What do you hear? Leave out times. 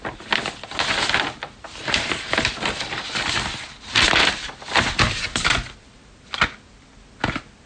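Sheets of paper rustling and sliding across a desk in quick, repeated swishes.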